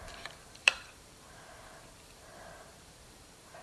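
A metal spoon clinks once, sharply, against a glass mixing bowl about a second in, amid soft scraping of the spoon through a raw ground beef and rice filling being scooped into bell peppers.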